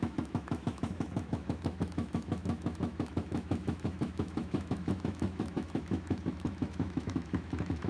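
Football supporters' drums beating a fast, steady rhythm of about five beats a second, with a steady low drone underneath.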